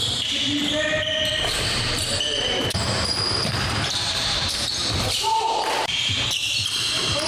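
Live basketball game in an echoing gym: a basketball being dribbled on the hardwood floor, short high-pitched sneaker squeaks, and players' indistinct voices.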